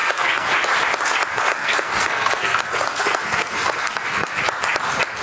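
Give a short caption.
Audience applauding.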